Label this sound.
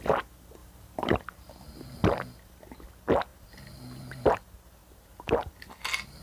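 drinking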